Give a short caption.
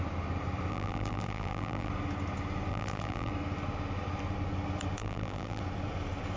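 Red zero-turn riding mower's engine running steadily at a distance as it crosses the yard.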